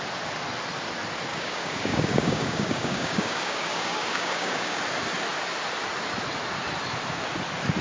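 Steady wash of gentle surf, with wind rumbling on the phone's microphone and a stronger gust about two and a half seconds in.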